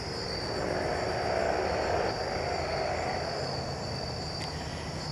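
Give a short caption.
A chorus of crickets chirping: a steady, high, pulsing trill that never lets up. Underneath it, faint low background noise swells now and then.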